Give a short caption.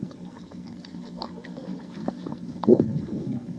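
Muffled underwater sound of a dog diving and paddling down through pool water: a steady low hum with scattered clicks and knocks.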